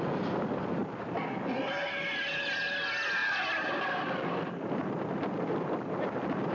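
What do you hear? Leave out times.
Roller coaster ride heard from the car: a steady rush of wind and rumble of the train on its track.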